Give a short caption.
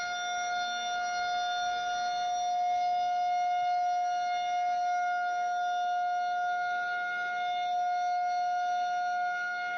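Federal Signal Model 2001 rotating outdoor warning siren sounding its steady alert tone.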